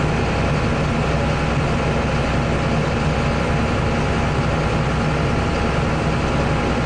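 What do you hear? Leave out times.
John Deere 8100 tractor's six-cylinder diesel running steadily under load, heard from inside the cab.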